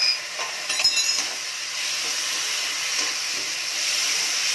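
Chopped tomatoes and onion masala sizzling in a hot steel kadhai, stirred with a steel slotted ladle. A couple of sharp clinks come near the start and about a second in, as a glass spice bowl is set down and the ladle knocks the pan.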